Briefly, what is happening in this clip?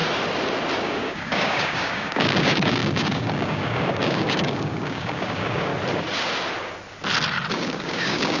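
Battle noise: dense, continuous gunfire mixed with explosions.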